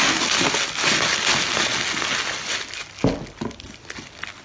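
Crumpled packing paper rustling and crinkling as hands dig through a cardboard box, with one sharp knock about three seconds in; the rustling then dies down to a few light taps.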